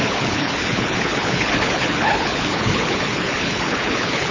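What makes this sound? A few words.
floodwater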